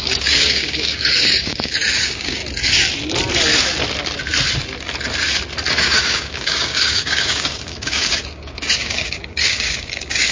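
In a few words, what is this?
footsteps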